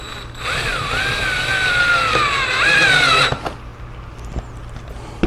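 Cordless drill running for about three seconds as it drives a screw into a kayak deck: a motor whine that wavers, sinks slowly in pitch, rises briefly and cuts off. A single sharp click follows near the end.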